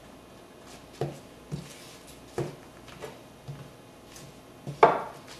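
Handling noise: about half a dozen light knocks and taps as records are handled, the loudest a sharper knock about five seconds in.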